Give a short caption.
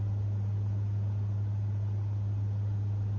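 Hurricane hunter aircraft's engines running: a loud, steady low hum over a constant rushing noise.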